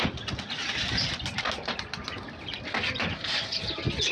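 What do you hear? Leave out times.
Domestic pigeons cooing and flapping their wings, with scattered sharp clicks and knocks throughout.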